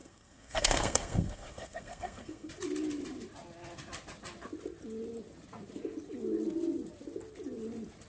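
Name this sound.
pigeon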